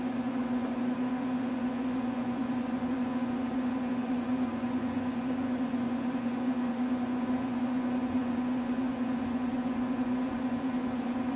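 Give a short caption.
PDP-8/M minicomputer's cooling fans and power supply running with a loud, steady hum.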